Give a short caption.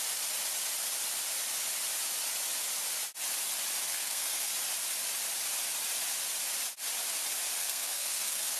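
Steady rush of a mountain waterfall cascading over rock, a hiss heaviest in the high end, broken by six brief dropouts.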